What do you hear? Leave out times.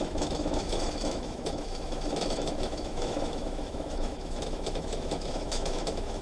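Motorhome driving slowly on a dirt track, heard from inside the cab: a steady drone of engine and tyres on the unpaved road, with many small rattles and clicks from the cabin.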